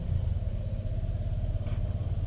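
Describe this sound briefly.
Low steady rumble of an idling motorcycle engine, with a faint hum from a petrol dispenser while fuel is pumped into a motorcycle tank.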